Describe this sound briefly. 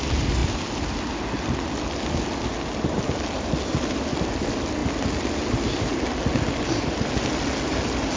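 Fast-flowing mountain creek rushing steadily, with an uneven low rumble underneath.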